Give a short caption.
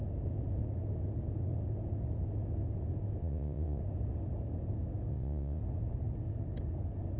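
Concrete mixer truck's diesel engine running with a steady low rumble, with scattered sharp clicks and rattles.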